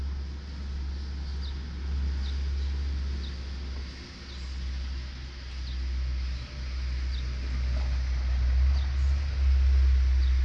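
Deep, continuous rumble of rolling thunder from an approaching thunderstorm, swelling louder about seven seconds in. Short high chirps, about one a second, sound over it.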